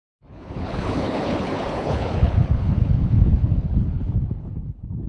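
Wind buffeting the microphone: a gusty rushing noise with a heavy, fluttering rumble. It starts suddenly just after the beginning and eases off about four and a half seconds in.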